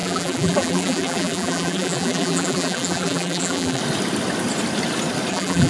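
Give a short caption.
Water trickling and splashing over rocks, a steady hiss.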